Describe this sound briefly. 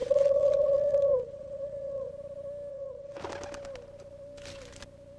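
A long, wavering wind-instrument note that ends in a downward slide.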